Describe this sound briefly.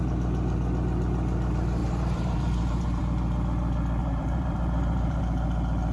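A 2012 Dodge Charger R/T's 5.7-litre Hemi V8 idling steadily after a cold start, heard close to its straight-piped exhaust tips.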